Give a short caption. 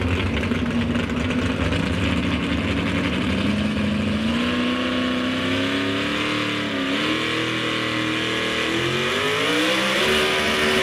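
Modified 4x4 pulling truck's supercharged engine, first held at a steady pitch.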